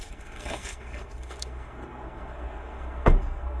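Someone getting out of a car, with small clicks and rustles, then the car's driver's door shut about three seconds in: one sharp thump, the loudest sound here. A steady low hum runs underneath.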